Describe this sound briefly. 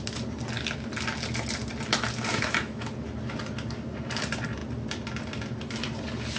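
Plastic wrapper of a one-pound maple sausage chub crinkling and crackling in irregular bursts as it is peeled off the raw meat by hand, over a steady low hum.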